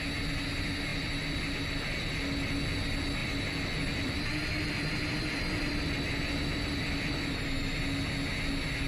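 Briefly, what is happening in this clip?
Motors and propellers of a 10-inch FPV quadcopter running in flight.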